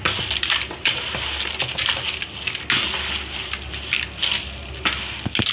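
A hand mixing and squeezing a wet mixture of banana, uncooked glutinous rice and grated coconut in a plastic basin, with irregular rustling strokes about every half second to a second.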